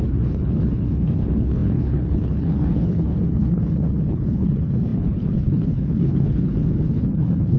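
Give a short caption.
Kawasaki Vaquero's V-twin engine, fitted with a new K&N air filter and an aftermarket exhaust, pulling under acceleration on the road. Its note climbs steadily through each gear and drops back at the shifts.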